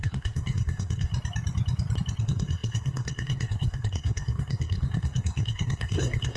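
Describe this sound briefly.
A small engine running steadily with a low, even chugging.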